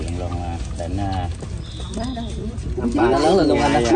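People talking, with voices growing louder from about three seconds in.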